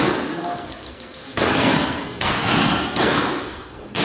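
Boxing gloves punching focus mitts: a single sharp slap right at the start, then a quick run of about four more in the second half. Each slap is followed by a short echo off the gym walls.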